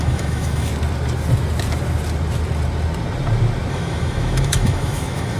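Steady low hum of the 2013 Hyundai Elantra's four-cylinder engine idling, heard from inside the cabin. Two sharp clicks about a second apart near the end.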